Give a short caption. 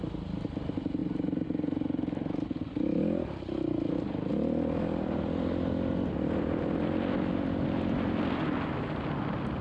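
Dirt bike engine running under steady throttle while riding, its pitch rising and falling with speed, heard from the rider's helmet.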